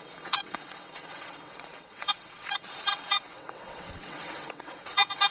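Garrett AT Pro metal detector giving its target tone as the coil passes over a dug hole: short pitched beeps in scattered groups, then a quick run of beeps near the end. The signal marks a small non-ferrous target in the soil.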